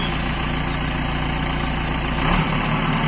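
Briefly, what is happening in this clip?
JCB 3DX backhoe loader's Kirloskar diesel engine running steadily while the backhoe digs, with a few sharp clanks along the way.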